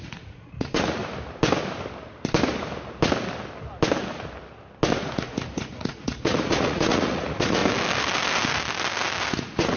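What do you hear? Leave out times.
Aerial fireworks going off in steady succession, each bang trailing off in an echo.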